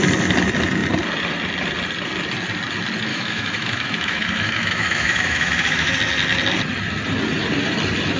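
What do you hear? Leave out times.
Tri-ang R.153 saddle tank model locomotive running under power, its small electric motor and gears whining steadily, with the wheels rattling along the track.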